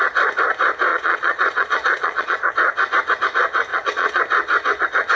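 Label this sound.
radio static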